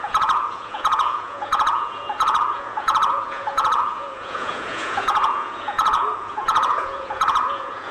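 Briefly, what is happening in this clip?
Budgerigars chirping in a nest box.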